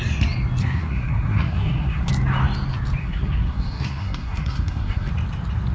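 Birds chirping and calling in short, scattered notes, over a steady low background rumble.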